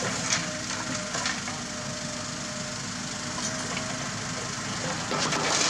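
Kobelco SK76 mini excavator's diesel engine running under load as the hydraulic arm lifts and swings the bucket, with crunching and crackling of soil and stones. Near the end a rush of soil and rock pours out of the bucket into the dump truck's steel bed.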